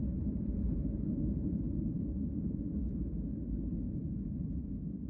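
Boeing 737 airliner on its landing roll, heard from inside the cabin: a loud, steady rumble of engines and wheels on the runway, easing slightly as the aircraft slows with its spoilers raised.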